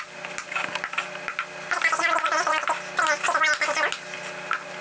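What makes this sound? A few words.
voices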